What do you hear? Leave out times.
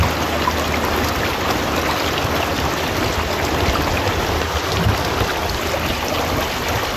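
A creek rushing steadily, with a couple of faint knocks.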